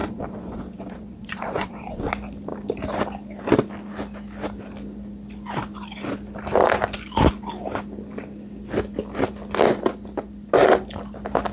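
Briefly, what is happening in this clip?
Close-miked biting and chewing of refrozen shave ice: crisp, icy crunches come at irregular intervals, with a few much louder bites scattered through.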